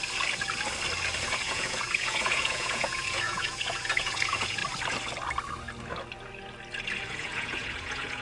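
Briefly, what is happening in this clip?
Tap water running into a metal pot of rice while a hand swirls and rubs the grains to wash them, with sloshing and splashing.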